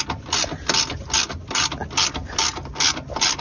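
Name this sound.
ratchet wrench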